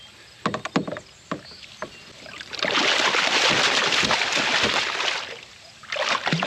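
A hooked catfish thrashing and splashing at the surface beside the kayak for about three seconds, starting about two and a half seconds in, after a few sharp knocks of tackle against the boat.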